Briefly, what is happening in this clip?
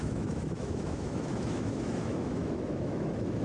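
Wind buffeting the microphone over the steady wash of water around a small boat.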